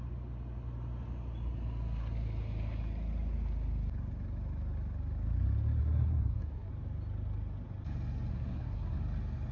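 1989 Volkswagen Cabriolet's four-cylinder engine running as the car drives in at low speed, with a short swell in engine sound about five seconds in.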